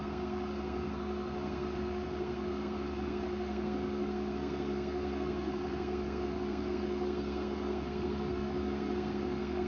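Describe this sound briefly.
Flatbed tow truck's engine idling steadily, a constant even hum.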